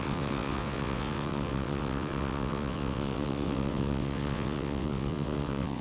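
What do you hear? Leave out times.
Ocean surf breaking and washing up onto a sandy shore, a steady rushing with wind on the microphone.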